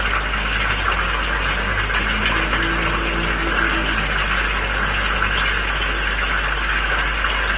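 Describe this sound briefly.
Steady electrical hum and hiss from a security camera's microphone.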